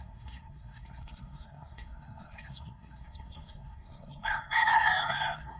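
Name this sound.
rooster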